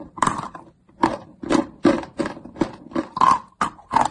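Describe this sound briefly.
Close-up mouth sounds of a person chewing hard, crunchy white chalk.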